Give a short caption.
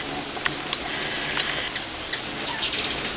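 Hummingbirds swarming nectar feeders.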